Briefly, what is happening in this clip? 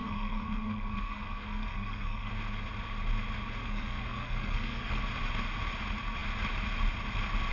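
BMW Z4 Coupé's straight-six running steadily at cruising speed, with tyre roar and wind rushing over a microphone mounted outside the car by the door mirror. The engine hum stays even, with only small swells in level.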